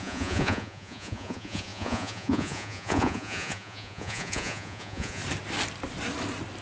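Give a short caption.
Non-woven fabric wrapping and a cardboard box being handled and pulled open by hand: irregular rustling and rubbing, with a few sharp knocks.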